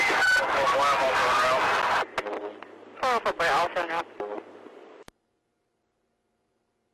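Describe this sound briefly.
Police radio traffic.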